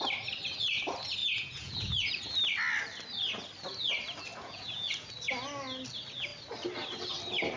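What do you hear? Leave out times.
Baby chicks peeping without a break.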